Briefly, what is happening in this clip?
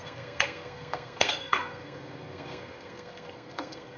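Utensils knocking against a non-stick cooking pot as rabri is scraped in from a plastic tub and stirred into milk with a silicone spatula.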